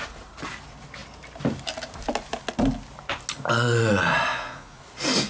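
A man's breathy sigh, voiced and falling in pitch, about four seconds in, after a few light clicks and knocks as he handles a plastic cup and settles in; a short breath follows near the end.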